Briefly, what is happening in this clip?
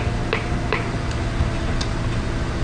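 Sharp metallic clicks of surgical instruments, a needle holder and forceps, as they handle a suture.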